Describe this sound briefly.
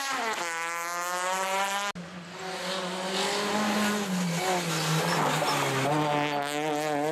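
Small rally cars passing one after another in cut-together clips, each engine revving up and falling back repeatedly through gear changes and corners. Citroën C2 rally cars through most of it, and a Peugeot 208 rally car in the last moment.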